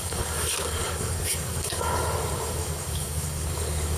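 Handling sounds of a kitchen knife being drawn out of a fabric knife bag: three short rustles and clicks in the first two seconds, over a steady low hum.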